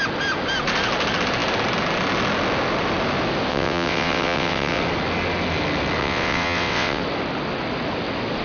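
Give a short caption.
Loud wind buffeting and crackling on the microphone of a moving motorboat, over the running of the boat's engine and the rush of the hull through the water.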